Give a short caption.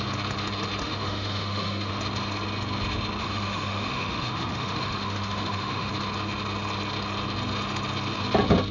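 Parts washer's pump running steadily, pushing cleaning fluid through the flow-through brush as a metal bicycle pedal is scrubbed.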